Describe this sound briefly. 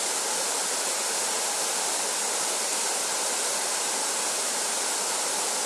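Small waterfall pouring down a rock chute into a pool: a steady, even rush of falling water that does not change.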